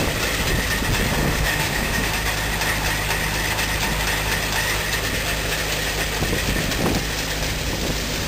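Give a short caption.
Antique belt-driven threshing machine running at work while being fed bundles of wheat: a loud, steady mechanical clatter and rush from the threshing cylinder and straw blower, over the hum of the tractor engine driving the belt.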